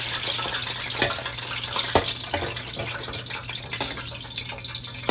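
Hush puppies deep-frying in hot oil in a wok: a steady sizzle with a few sharp clicks.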